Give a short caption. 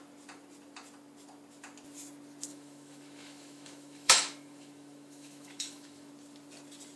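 Scattered metallic clicks and clinks of a screwdriver and screws being handled against a cradle's metal frame tubes and plastic fittings.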